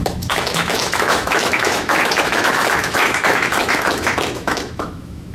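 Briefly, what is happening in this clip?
Audience applauding: a few scattered claps.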